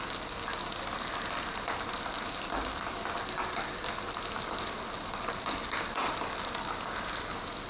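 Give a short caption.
Pan of sausage, ground meat and tomato sauce sizzling steadily over a gas burner. A few light clicks and taps stand out.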